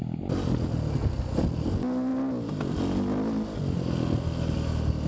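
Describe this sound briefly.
Enduro dirt bike engine heard from on board, revving up and down as the rider accelerates and shifts along a bumpy dirt track, with the pitch climbing and falling again and again.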